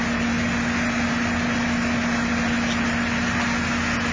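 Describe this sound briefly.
Caterpillar 319D LN excavator's diesel engine running steadily, with a strong even hum.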